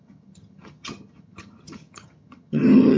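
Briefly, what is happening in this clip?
Eating sounds: chewing, with small clicks of chopsticks against a dish.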